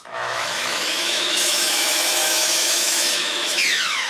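Milwaukee sliding mitre saw motor starting up under half a second in, its blade cutting through MDF crown moulding, then the motor switching off and the blade winding down with a falling whine near the end.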